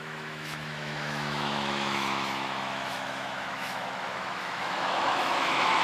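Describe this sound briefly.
A passing motor.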